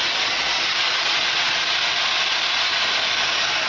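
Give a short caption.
Steady hiss of radio static from a spirit box scanning through radio frequencies.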